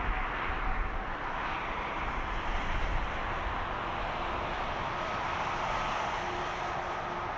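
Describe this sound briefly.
Jet engine noise from a Boeing 747-8F's four GEnx-2B turbofans: a steady, broad rush with faint whining tones, holding an even level throughout.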